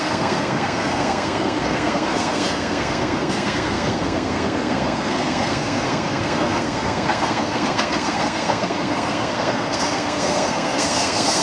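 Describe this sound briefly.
Intermodal freight train cars rolling past on a curve: a steady rumble and clatter of steel wheels on rail.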